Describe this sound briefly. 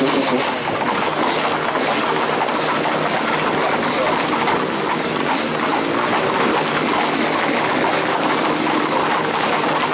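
Many Camargue horses' hooves clattering together on an asphalt road in a dense, steady clatter, with a crowd of people shouting and calling over it.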